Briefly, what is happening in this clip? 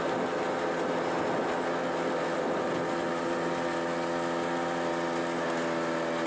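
Snowmobile engine running at a steady speed while towing a sleigh, loud.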